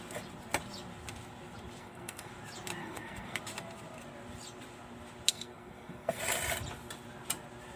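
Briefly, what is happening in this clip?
Small sharp clicks and taps of plastic and metal parts as a disassembled smartphone is handled on a hard tabletop.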